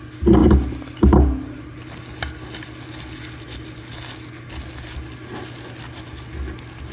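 Saran wrap crinkling and plastic switch parts ticking as a plastic-wrapped switch is handled and fitted back together. Two short thumps come about a second and a second in.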